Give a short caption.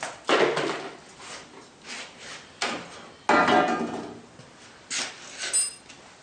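Metal parts and hand tools clanking and knocking as a tool and cutter grinder is taken apart by hand. There are several separate clanks.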